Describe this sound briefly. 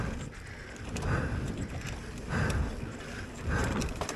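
Mountain bike, a Giant Reign full-suspension bike, ridden fast down a dirt trail: tyres on loose dirt and the frame and drivetrain rattling and knocking unevenly over bumps and landings.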